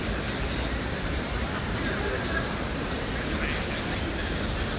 Voorhout, Den Haag, Nederland - Plein
A sunny Saturday in October; People on café terraces, kids playing and one loud motorcycle.
Binaural recording.